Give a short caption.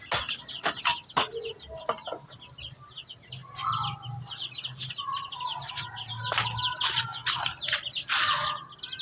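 Small birds chirping in rapid runs of short, high, falling notes over a steady high insect whine, with scattered sharp clicks and taps throughout.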